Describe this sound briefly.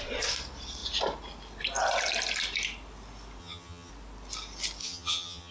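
Rust-remover liquid splashing and dripping as a soaked pistol barrel tube is lifted out of a glass dish of the solution.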